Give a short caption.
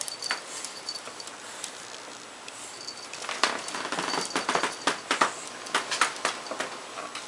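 Irregular quick clicks and taps from a pug puppy: claws on laminate flooring and kibble rattling in a metal food bowl as it eats.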